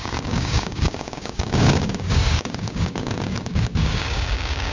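Aerial fireworks crackling: a dense run of sharp pops and crackles from bursting, glittering stars, loudest about two seconds in.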